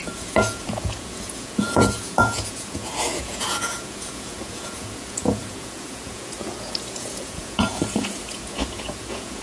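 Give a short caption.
Scattered faint clicks, taps and knocks in a small quiet room, a few louder than the rest.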